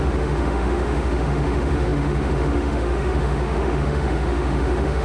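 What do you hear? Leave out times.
2000 Bard 4-ton wall-hung heat pump running steadily in heat mode, its compressor and fan giving an even, unbroken hum.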